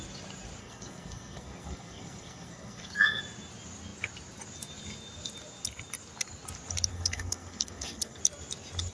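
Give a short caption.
Shih Tzu puppy lapping and chewing wet, milky food from a stainless steel bowl.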